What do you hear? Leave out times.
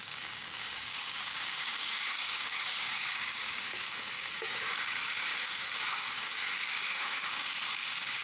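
Skate wings frying in oil in a pan over a campfire.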